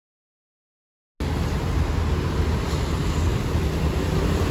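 Silence for about a second and a half, then city street noise cuts in suddenly: a steady low rumble of road traffic.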